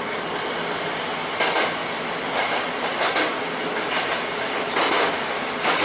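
Nose Electric Railway electric train running along the track, heard from inside the driver's cab: a steady rumble of wheels on rail with sets of sharp clicks, often in pairs, as the wheels pass rail joints, a few times over.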